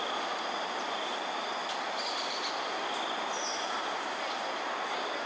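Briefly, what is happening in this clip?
Insects chirping: a steady high-pitched drone with shorter chirps coming and going throughout, over a steady hiss of background noise.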